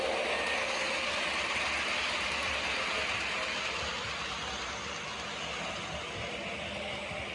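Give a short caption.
Lionel American Flyer S gauge Polar Express steam locomotive and its loaded flatcars running past on floor-laid track.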